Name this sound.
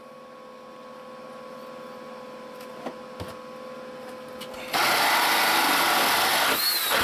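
drill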